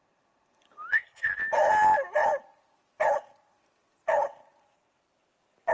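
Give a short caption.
Petit Basset Griffon Vendéen barking: about twenty short barks at an uneven pace.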